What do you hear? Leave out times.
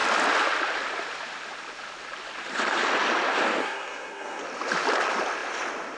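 Small ocean waves breaking and washing up a sandy beach.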